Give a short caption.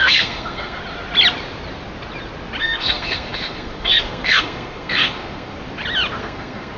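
Birds chirping.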